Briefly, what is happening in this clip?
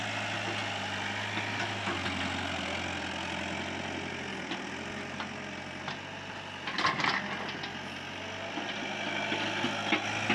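Sumitomo hydraulic excavator's diesel engine running steadily, its note stepping up and down several times as the machine takes load.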